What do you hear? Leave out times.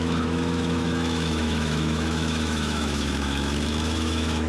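Ventrac tractor engine driving a KC220 stump grinder, running hard at full throttle; its pitch sags and recovers several times as the cutter wheel bites into the stump and pulls the engine down under load.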